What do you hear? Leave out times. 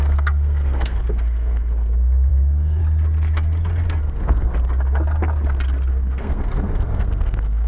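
Jeep XJ off-roader's engine running with a deep rumble that swells and eases as it pushes through dense forest, while branches and brush scrape, crack and snap against the bonnet and windscreen.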